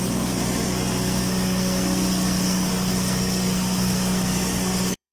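Heavy engine running steadily at one constant speed, a deep even hum, with a brief dropout near the end.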